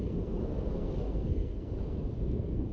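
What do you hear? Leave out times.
Steady wind noise over the microphone of a motorcycle rider's camera at road speed, mixed with the dirt bike's engine running.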